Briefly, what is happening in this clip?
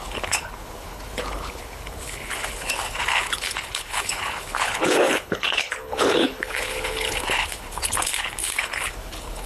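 Close-miked mouth and shell sounds of raw red shrimp being peeled and eaten: small crackles and clicks of shell and wet chewing and sucking.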